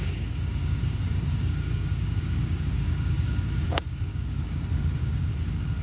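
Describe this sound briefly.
Two 4-iron golf shots struck in turn.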